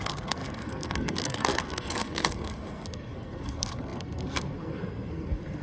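KitKat's plastic foil wrapper crinkling and rustling in the hands as a chocolate finger is pulled out. It is a dense run of sharp crackles that stops about four seconds in.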